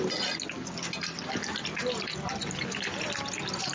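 Hot oil sizzling and popping in a shallow pan as flaky beef pastries fry in it, with many small irregular crackles.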